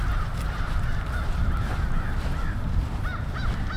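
Wind buffeting the microphone, with birds calling over it, ending in a run of short, evenly spaced calls, about three a second.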